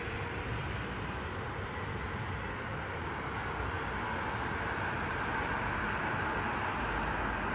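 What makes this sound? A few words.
siren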